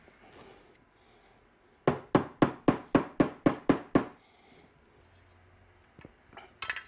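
A small hammer taps a metal rifle handguard locator pin about nine times in quick, even strikes, roughly four a second. Near the end, metal parts clink.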